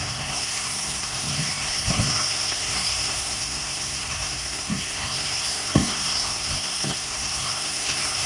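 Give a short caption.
Onion and tomato masala sizzling in oil in a nonstick frying pan, with a silicone spatula stirring and scraping through it now and then.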